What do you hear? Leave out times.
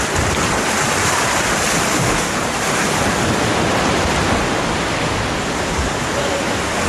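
Sea swell washing against shoreline rocks, a steady wash with wind buffeting the microphone now and then.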